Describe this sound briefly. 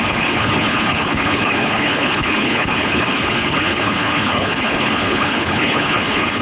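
Arc welding on a steel tea-factory CTC roller: a steady, unbroken crackle from the welding arc over a continuous machine hum.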